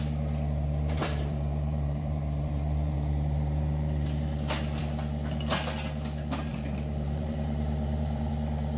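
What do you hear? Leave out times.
Yanmar mini excavator's diesel engine running steadily while it digs, with scattered clanks and knocks from the bucket and arm working the soil.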